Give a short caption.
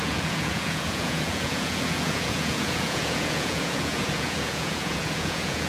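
Water-damage drying equipment running: the steady rush of air and low hum of air movers set out to dry a flooded floor.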